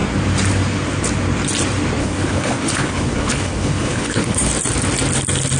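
Close-up eating sounds: chewing a mouthful of rice and vegetables, with small wet mouth clicks. From about four seconds in, a crackly rustle as a dried sardine (buwad tamban) is picked apart with the fingers.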